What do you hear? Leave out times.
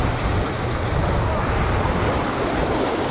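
Small waves surging and washing over jetty rocks.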